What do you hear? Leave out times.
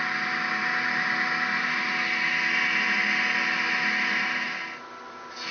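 Metal lathe boring a 303 stainless steel part.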